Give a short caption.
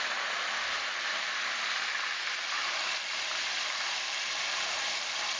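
Ground onion paste frying in hot oil in an aluminium karahi.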